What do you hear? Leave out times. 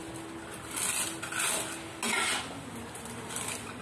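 Spatula scraping and knocking against a wok while stir-frying noodles.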